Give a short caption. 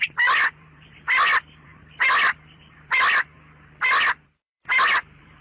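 Female common quail calling.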